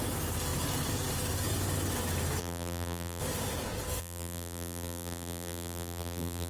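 Eight-wheel amphibious ATV on rubber tracks driving across loose gravel: its engine runs with a steady low hum under the clatter of the tracks and the crunch of stones.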